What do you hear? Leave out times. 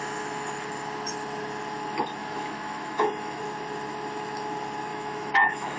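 Engine of a 27 hp compact crawler skid steer loader running steadily with a constant hum, with a few short clanks and knocks as its backhoe attachment digs a trench through rocky soil.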